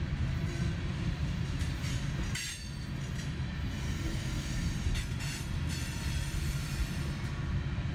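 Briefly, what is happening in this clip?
Freight train of covered hopper cars rolling past close by: a steady rumble of steel wheels on rail with a clatter of wheels over the track, and high wheel squeal coming and going.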